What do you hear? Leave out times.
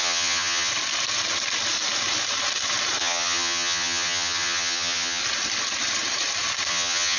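Veggie burger patties shallow-frying in hot oil in a wide pan: a steady sizzle with a few sharp crackles.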